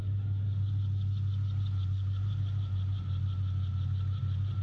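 Holden VE Commodore's L98 V8 with individual throttle bodies idling steadily, with a light rapid ticking over the low drone. It is running on a completely untuned setup.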